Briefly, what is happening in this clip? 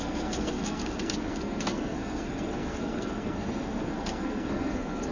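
Steady hum of a car's air conditioning running with the engine idling, heard inside the cabin, with a few faint clicks and rustles as a cardboard food box is handled.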